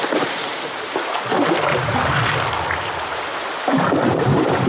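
Water splashing in a shallow river: a fly-hooked trout thrashing at the surface and the angler wading through the current. The splashing gets busier about one and a half seconds in and louder about four seconds in.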